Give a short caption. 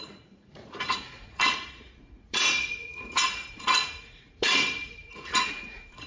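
Metal barbell and weight plates clanking: about eight sharp metallic knocks that ring on.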